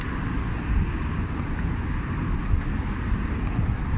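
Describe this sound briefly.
Steady city street noise: road traffic with a low rumble, heard while walking along a sidewalk.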